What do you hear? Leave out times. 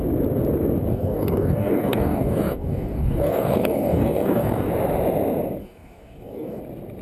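Wind from a paraglider's flight buffeting the camera microphone.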